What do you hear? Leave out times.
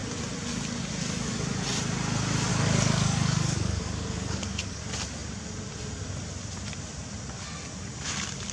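Road traffic passing.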